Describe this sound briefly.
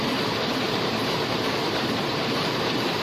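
Heidelberg single-colour sheetfed offset printing press running steadily with a continuous dense mechanical clatter.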